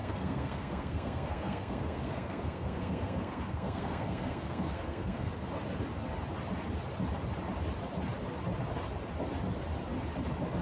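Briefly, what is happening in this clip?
ICF passenger coach running on the line, heard from its open doorway: a loud, steady rumble and clatter of the wheels on the rails.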